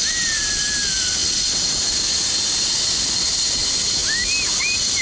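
Steady rushing of wind over the microphone as a tandem zipline trolley runs down the cable at speed, with a faint high whine from the trolley's pulley. A few brief high squeals cut through the rush, once near the start and several times about two-thirds of the way in.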